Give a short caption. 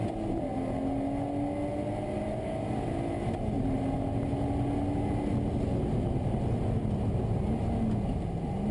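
Lotus Exige S's supercharged 3.5-litre V6, heard from inside the cabin under hard driving: the engine note climbs and falls repeatedly as it pulls through the gears.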